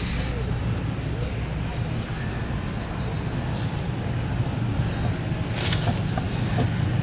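Outdoor ambience: a steady low rumble, with short high chirping calls repeating every second or so. A brief burst of rustling comes about five and a half seconds in.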